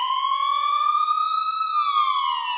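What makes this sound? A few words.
siren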